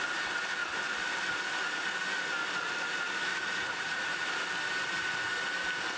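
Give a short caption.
Electric food processor motor running with a steady whine, its blade mincing chunks of raw chicken breast and thigh.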